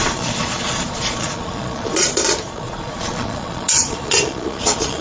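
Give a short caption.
Metal tongs clinking against a stainless steel saucepan, several sharp clinks spread through, while butterbur stems are put into boiling water; a steady bubbling hiss underneath.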